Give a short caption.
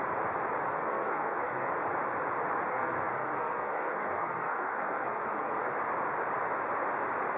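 Distant jet airliner engines across an airfield, heard as a steady, even rush with no distinct events.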